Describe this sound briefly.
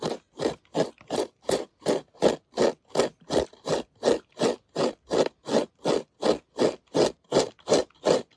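Half a coconut being grated by hand against a serrated metal coconut scraper.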